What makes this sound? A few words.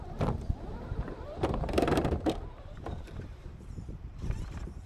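pebbles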